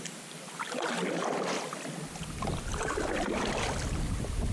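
Kayak paddle strokes splashing in calm water, twice, with a low wind rumble on the microphone starting about two seconds in.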